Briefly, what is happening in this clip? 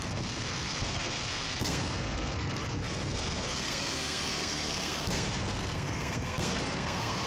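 Aerial firework shells bursting in a display.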